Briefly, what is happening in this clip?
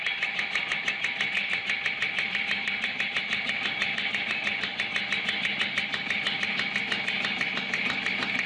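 Single-piston car-wash pressure pump running steadily with the nozzle taken off, its piston knocking in a rapid, even beat. Without the nozzle it runs easily with no load, only pushing water out of the open hose.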